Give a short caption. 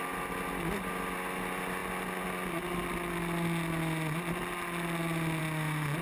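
Racing motorcycle engine at high revs, heard onboard with wind rushing past the microphone. Its pitch climbs and drops sharply at each gear change, several times.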